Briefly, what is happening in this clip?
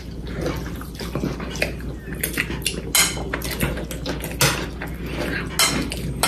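Forks and spoons clicking and scraping irregularly against ceramic bowls as two people eat noodles, with faint chewing and slurping between the clinks.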